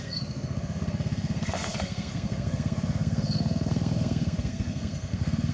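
A small engine running nearby with a rapid low putter, growing louder to about three and a half seconds in and then easing. A few short high chirps sound over it.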